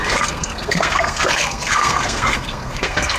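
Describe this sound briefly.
Water trickling steadily into a metal basin, with splashes and knocks as a plastic cup is dipped and scooped through the water.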